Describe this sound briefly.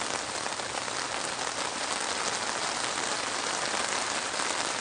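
Steady rain falling on a flat stretch of open water: a dense, even hiss of countless drops striking the surface, with no change or single loud event.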